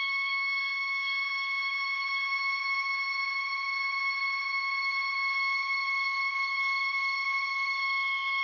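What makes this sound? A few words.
siren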